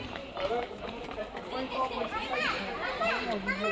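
Mostly people talking, with higher-pitched, sweeping voice calls in the second half, typical of a small child calling out.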